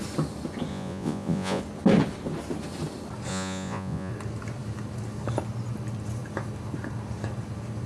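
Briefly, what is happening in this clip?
Adult boxer and boxer puppy play-wrestling on the floor: scattered soft knocks and scuffles.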